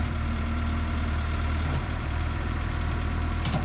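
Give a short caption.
Case 570T backhoe loader's diesel engine running while the backhoe arm is worked, its note shifting now and then, with occasional clunks.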